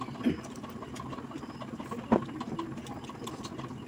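Two people eating biryani with their hands: small clicks of chewing and of fingers mixing rice on plates. Two short, louder knocks about half a second and a little over two seconds in.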